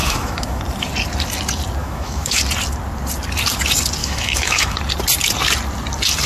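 Aigle rubber wellington boots squelching and sucking in deep wet mud, a run of irregular wet squishes and crackles, with a few louder ones scattered through.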